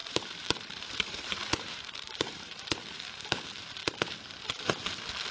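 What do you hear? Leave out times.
Aerial fireworks display.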